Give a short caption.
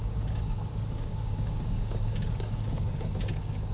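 Dacia Duster crawling along a rough dirt track, heard from inside the cabin: a steady low engine and road hum.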